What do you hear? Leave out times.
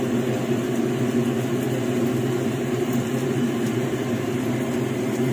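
Steady whirring hum of a kitchen fan motor running while patties pan-fry.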